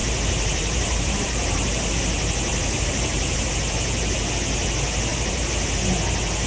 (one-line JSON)
{"title": "綠屋民宿, 桃米里 Puli Township - Birds singing", "date": "2015-08-26 15:47:00", "description": "Birds singing\nZoom H2n MS+XY", "latitude": "23.94", "longitude": "120.92", "altitude": "495", "timezone": "Asia/Taipei"}